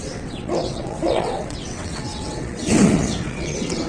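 Birds calling outdoors, with scattered faint clicks and ticks.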